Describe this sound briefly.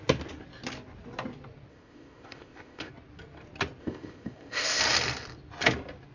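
Scattered clicks and knocks of plastic and metal laser-printer parts being handled while the cooling fan is fitted into the printer.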